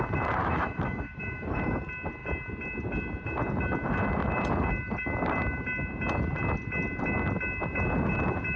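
Railroad crossing bell ringing steadily, a bright, high, continuous ring, over a rough, gusting rumble of low noise.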